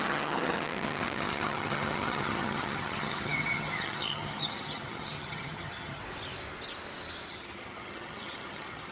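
Outdoor ambience: a loud rush of noise sets in suddenly and slowly fades away over several seconds, with a few short bird chirps in the middle.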